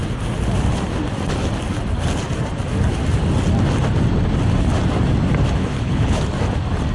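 Wind buffeting the microphone in a low, steady rumble that gusts harder around the middle.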